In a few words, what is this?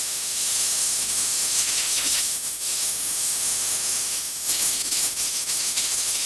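compressed air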